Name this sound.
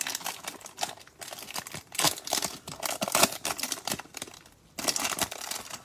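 plastic wrapper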